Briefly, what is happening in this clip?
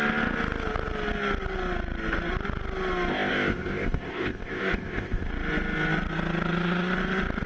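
Yamaha FJ-09's three-cylinder engine under hard riding, its pitch rising and falling several times as the bike accelerates out of corners and rolls off into them. Wind rushes and buffets the camera's microphone.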